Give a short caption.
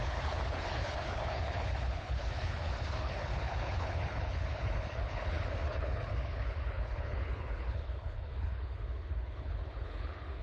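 Jet engines of a Lufthansa Airbus A380-841, four Rolls-Royce Trent 970 turbofans, at takeoff thrust during the takeoff roll.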